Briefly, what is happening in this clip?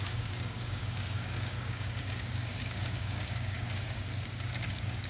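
Frateschi HO-scale model train running past: a steady low hum under rapid clicking of the wagons' metal wheels over the track.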